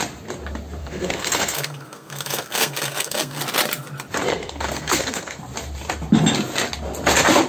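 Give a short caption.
Plastic packaging crinkling and rustling as a packet is handled.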